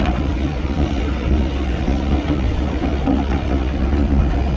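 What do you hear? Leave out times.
Diesel engines of a JCB backhoe loader and a loaded dump truck running, a low steady drone.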